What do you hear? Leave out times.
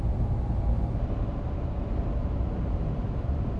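Steady low engine and road rumble inside the cab of a first-generation Toyota Tundra being driven. Its tone shifts abruptly several times.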